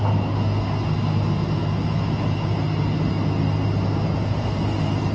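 Steady low mechanical hum, even throughout, with faint high whining tones above it.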